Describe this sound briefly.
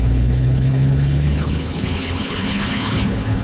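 Car driving along a paved road, heard from inside: a loud steady rumble of engine and tyres with a steady whine that rises slightly.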